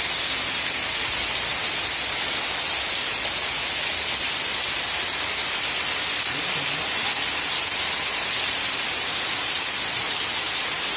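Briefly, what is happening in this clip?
Steady rain falling, a continuous even hiss of rain on paving, roofs and trees.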